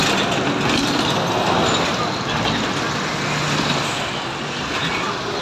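City bus running under way, heard from inside the cabin: a steady engine hum with road noise.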